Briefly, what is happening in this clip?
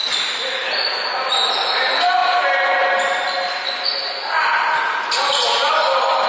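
Indoor basketball game in a large echoing hall: sneakers squeaking on the court floor, the ball bouncing, and players shouting.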